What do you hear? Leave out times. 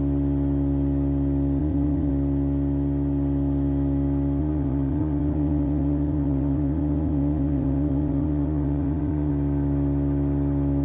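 A small motorboat's engine running at a steady cruising speed, its note holding even.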